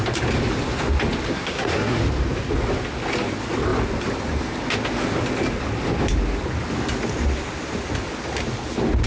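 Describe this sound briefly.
Steady rushing and rumbling noise inside a small racing sailboat's cabin.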